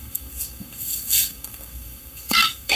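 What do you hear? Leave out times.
Metal jar lids set down one by one on a cloth-covered table: a few light knocks.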